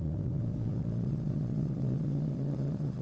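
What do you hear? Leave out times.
A steady low drone of a few fixed tones over a low rumble, unchanging throughout.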